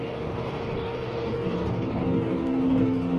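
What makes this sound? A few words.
truck engine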